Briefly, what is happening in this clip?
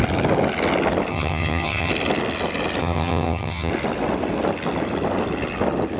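Reims Cessna F150M light aircraft at full power on take-off and climb-out: the steady drone of its four-cylinder Continental O-200 engine and propeller, loudest as it passes and sinking slightly in pitch.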